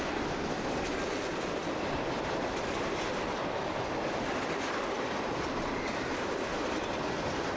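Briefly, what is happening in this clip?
Freight train of tank cars rolling past, steel wheels clicking over the rail joints.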